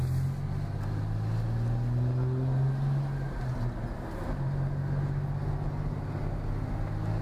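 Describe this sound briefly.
Chevrolet car running down the road, heard from inside the cabin.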